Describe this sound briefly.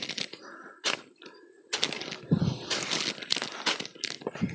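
Dry grass and weeds rustling, crunching and tearing in rough bursts as vegetation is trampled and pulled up. There are two stretches of it.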